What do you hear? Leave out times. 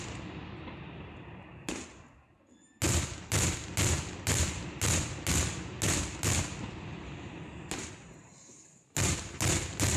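Fireworks display.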